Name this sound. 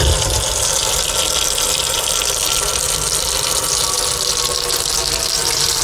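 faucet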